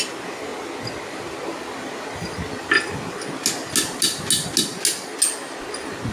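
A run of seven sharp metal-on-metal clinks, about three a second, from a hot rail spike held in blacksmith's tongs against two steel bending pins set in an anvil, with a single clink a little before them.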